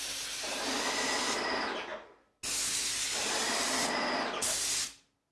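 Wagner 250 M airless paint sprayer's gun, fitted with a reversible 517 tip, spraying in two loud hissing bursts with a short break between them. The tip has been turned around to blow out a clog in the nozzle.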